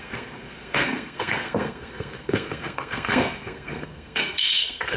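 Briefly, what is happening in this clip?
Cardboard shipping box being handled and opened: scattered knocks, scrapes and rustles of the cardboard and its packing.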